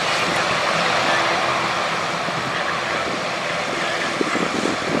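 Boeing 787-9's GE GEnx turbofan engines running at low power as the airliner taxis close by: a steady jet rush and whine with faint steady hums underneath.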